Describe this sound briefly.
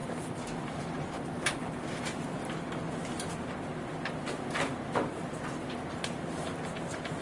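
Papers being handled at a table: scattered short rustles and taps over a steady low background hum.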